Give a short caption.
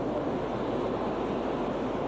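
Steady rushing background noise.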